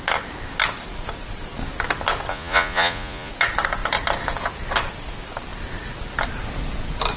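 A string of irregular light clicks and ticks from small metal hardware, a nut and bolt, being handled.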